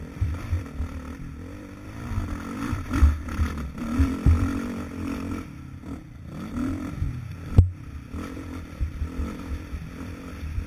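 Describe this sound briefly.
Dirt bike engine revving up and down repeatedly while being ridden hard over rough ground, heard from the rider's helmet.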